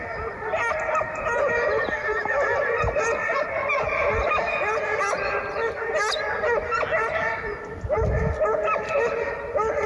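Hunting dogs yelping and baying in a dense chorus of overlapping high cries that keeps on without a break, the excited cry of hounds on a wild-boar scent.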